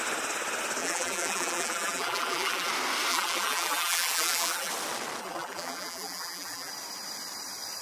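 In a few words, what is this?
jet engine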